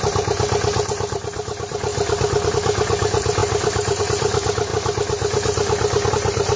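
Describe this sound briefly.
Engine of a small four-wheel garden tractor running steadily with an even, rapid pulsing beat as it pulls a spinner potato digger through the soil.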